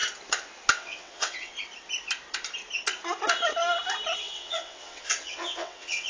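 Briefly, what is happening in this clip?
Young chickens cheeping and clucking.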